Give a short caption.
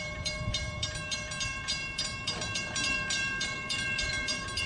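Railroad grade-crossing bell ringing steadily.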